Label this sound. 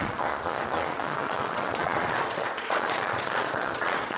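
audience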